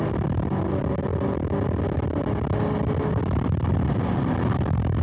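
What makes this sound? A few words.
car engine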